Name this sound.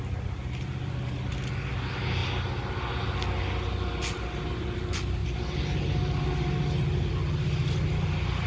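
rifle drill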